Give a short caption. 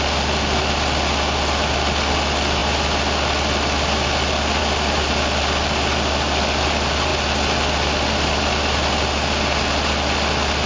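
Luscombe light aircraft's piston engine and propeller droning steadily in cruise flight, heard from inside the cabin.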